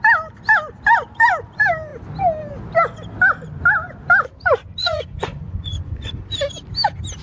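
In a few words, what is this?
dog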